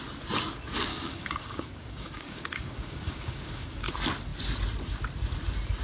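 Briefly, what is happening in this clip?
A young African elephant feeding on hay and cut grass: faint, irregular crunching and rustling as the trunk gathers and breaks the stalks and the elephant chews.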